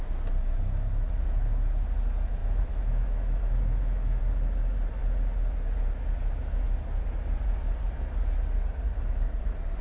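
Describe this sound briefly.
A Volvo FH truck's engine running steadily at low speed, heard from inside the cab as a low rumble with a faint steady whine above it.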